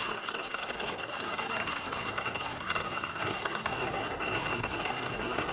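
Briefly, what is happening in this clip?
Workshop machinery running.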